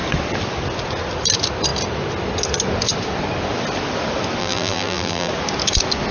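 Metal climbing gear, carabiners and via ferrata kit, clinking in a handful of short sharp clicks over a steady rushing background, with a few soft thuds near the end.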